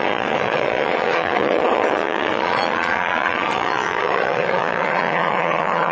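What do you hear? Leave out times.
Messerschmitt Bf 109 G-10 fighter's V12 piston engine and propeller droning in flight overhead.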